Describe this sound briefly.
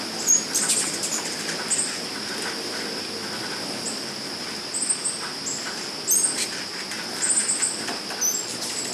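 Insects singing steadily in the trees.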